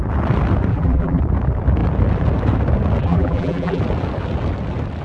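Wind rushing and buffeting over the microphone through an open window of a moving car, over steady road noise.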